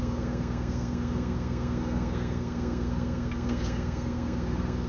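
A steady low hum with one constant tone, like an appliance or machine running, with a few faint ticks about two to four seconds in.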